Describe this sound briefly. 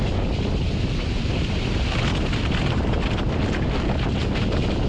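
Wind buffeting a GoPro's microphone on a Nacra F15 catamaran under sail, over water rushing and splashing past the hulls through the chop.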